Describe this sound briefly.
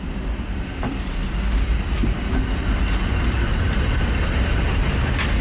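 EN57 electric multiple unit pulling away from the platform and passing close by. It gets steadily louder as it gathers speed and the cars go past.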